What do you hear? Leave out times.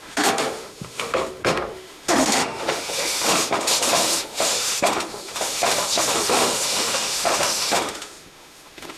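Metal cookware and utensils clinking and clattering, a rapid run of strikes with a ringing metal tone beneath them.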